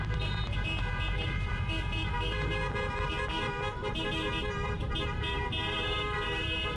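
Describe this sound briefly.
Many car horns honking at once, long overlapping blasts in several different pitches, over a steady low rumble of traffic.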